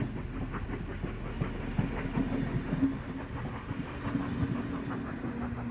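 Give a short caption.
A C36-class steam locomotive passes at speed with a rapid, regular exhaust beat.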